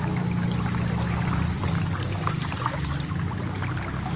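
Shallow river water running over stones and around feet, a steady rush with scattered small splashes from hands and feet in the current. A faint low steady hum sits underneath.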